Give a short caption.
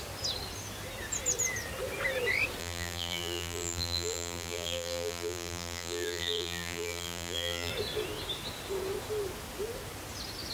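Wild birds singing in a chorus of chirps and trills.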